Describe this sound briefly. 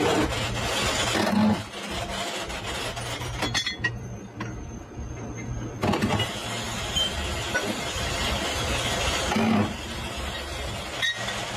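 Irregular sharp metal clanks and knocks from steel excavator track chain links and pins being handled and struck, over a steady workshop background noise.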